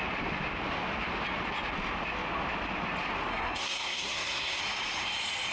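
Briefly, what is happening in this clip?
A two-car diesel multiple unit passes close by on curved track, its wheels clicking over the rail joints.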